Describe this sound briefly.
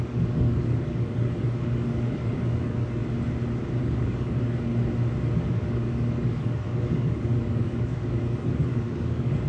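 Seoul subway Line 4 train running at steady speed, heard from inside the car: an even rumble of wheels on rail with a low hum and a faint high steady tone over it.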